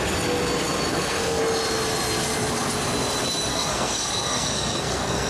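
Twin rear-mounted turbofans of a Bombardier CRJ regional jet on landing approach: a loud, steady roar with high whining tones that slowly fall in pitch as the jet passes.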